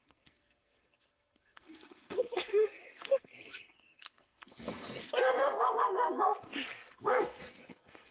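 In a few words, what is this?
dog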